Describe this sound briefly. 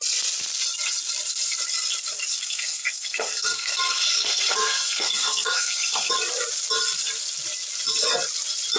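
Food frying in hot oil in a steel pot.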